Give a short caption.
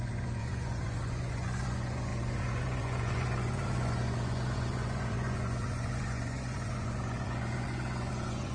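Three-cylinder diesel tractor engines of a John Deere 5050 E and a New Holland 3630 working hard under load while towing out of deep mud.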